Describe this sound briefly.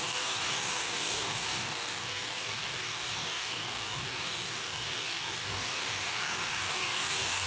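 Cordless drill spinning an abrasive scuffing attachment against the car's engine-bay sheet metal, scuffing and stripping old paint before repainting; the motor pitch wavers as it is pressed and eased off. It runs in two long stretches, each slowing to a stop.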